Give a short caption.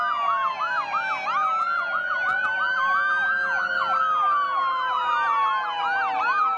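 Several emergency-vehicle sirens on passing fire trucks and ambulances sounding at once, overlapping: slow rising-and-falling wails layered with fast repeated yelps.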